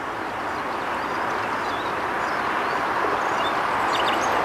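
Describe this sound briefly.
PKP SU45 (Fiat 301D) diesel locomotive with its train approaching from a distance: a steady noise that fades in from silence and grows gradually louder, with a few bird chirps over it.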